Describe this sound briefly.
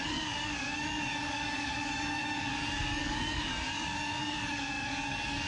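Cinewhoop drone's brushless motors and ducted propellers whining steadily.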